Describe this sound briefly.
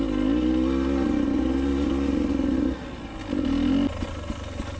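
Dirt bike engine revving up and down under changing throttle while it is ridden.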